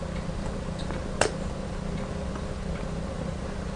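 Plier-style dog nail clippers cutting through a rough collie's toenail: one sharp click about one and a half seconds in, with a few faint ticks around it.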